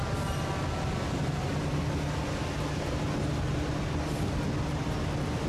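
Fire engine's diesel engine running with a steady low rumble as the truck creeps forward in traffic.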